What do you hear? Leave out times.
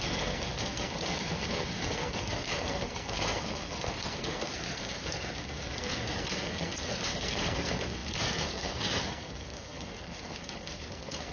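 Metal wire shopping cart being pushed over a concrete floor, its wheels and basket rattling with irregular clicks and knocks over a steady low hum. Two sharper knocks come in quick succession late on.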